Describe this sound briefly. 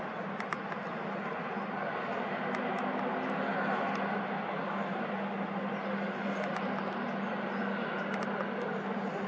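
Steady outdoor background rumble with a low steady hum under it, and a few faint short ticks scattered through it.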